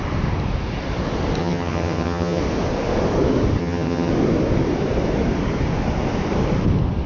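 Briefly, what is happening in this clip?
Surf breaking steadily on a sandy beach, mixed with wind rumbling on the microphone.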